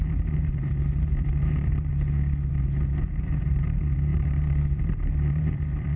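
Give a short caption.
KTM 990 Adventure R's V-twin engine running at fairly steady riding revs, with only small changes in pitch.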